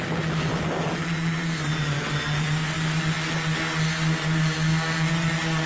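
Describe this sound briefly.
A multirotor drone's motors and propellers humming steadily, heard from the camera it carries.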